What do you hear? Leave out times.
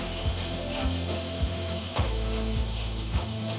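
Chopped onions sizzling in hot oil in a nonstick frying pan as they are stirred with a wooden spatula, the spatula knocking and scraping on the pan now and then.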